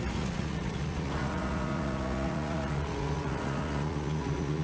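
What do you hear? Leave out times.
A racing Triumph Spitfire's four-cylinder engine, heard from the cockpit under hard acceleration. Its note climbs steadily in long pulls and falls back sharply several times as the car works through the gears and corners.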